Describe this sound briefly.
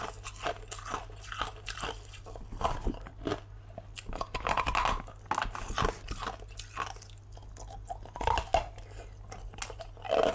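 Hard ice being bitten and chewed close to the microphone: a steady run of sharp crunches and cracks at irregular intervals.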